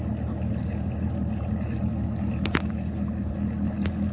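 Bass boat's outboard motor idling with a steady low hum as the boat creeps along. Two short sharp clicks come about two-thirds of the way in and again near the end.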